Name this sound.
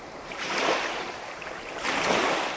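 waves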